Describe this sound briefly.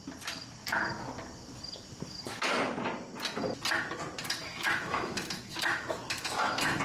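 Irregular knocks, clicks and light metallic clanks from tools and metal parts being handled during fuel-system work.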